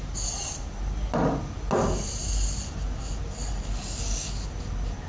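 Pen writing on the glass of an interactive display screen: faint scratchy strokes, with two sharp taps about half a second apart near one and a half seconds in.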